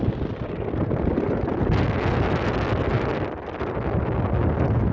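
Wind buffeting the microphone at an open car window while the car drives along, over steady road and tyre noise.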